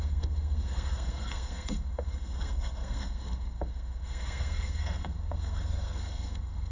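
Hands rubbing and pressing paper transfer tape over a vinyl decal against a car window, a faint rustle with a few light clicks and one sharp click about one and a half seconds in. A steady low rumble runs underneath.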